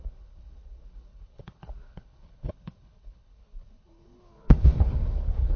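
A 10-gou (30 cm) aerial firework shell bursting about four and a half seconds in: one sudden loud boom followed by a long low rumbling echo. Before it there is a low rumble at the start and a few faint sharp pops.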